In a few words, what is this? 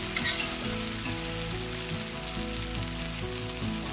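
frying pan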